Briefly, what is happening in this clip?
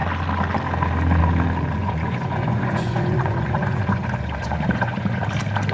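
Whole giant gourami frying in hot oil in a pot: a steady crackling sizzle that slowly grows quieter, with a low hum underneath.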